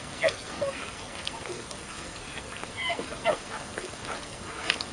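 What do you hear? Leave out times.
Day-old newborn puppies squeaking and whimpering in short, high little cries, scattered irregularly throughout, while they nurse from their mother.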